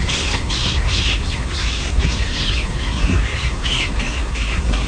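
Birds calling in a quick, even run of short harsh calls, about three a second, over a low steady rumble.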